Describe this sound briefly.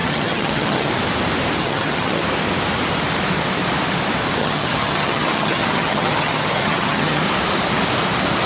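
Steady rush of falling water, an even roar with no breaks.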